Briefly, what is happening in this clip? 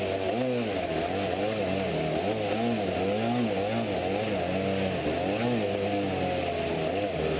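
Yamaha DT 125 R's two-stroke single-cylinder engine under way, its revs rising and falling.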